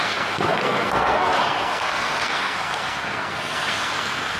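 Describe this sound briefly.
Ice hockey skate blades carving and scraping on rink ice, with scattered sharp clicks and knocks of sticks on pucks. A brief sharp high-pitched blip just before the midpoint.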